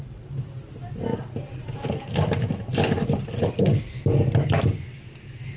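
A handheld RJ45 crimping tool and network cable being handled: a run of about half a dozen sharp metallic clicks and clatters in the middle, over a low hum.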